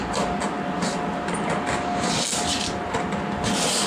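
Hobby knife blade scraping and cutting small bolt holes through thin food-packaging cardboard: a few short scratchy strokes, the loudest about two and a half seconds in.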